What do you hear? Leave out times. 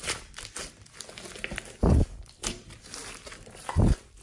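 Hands squeezing and kneading a large mass of glossy slime mixed with foam beads.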